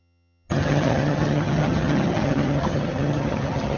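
Steady, noisy background ambience with indistinct voices in it, cutting in abruptly about half a second in.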